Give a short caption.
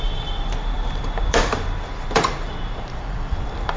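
Plastic LED TV back cover being handled and fitted in place.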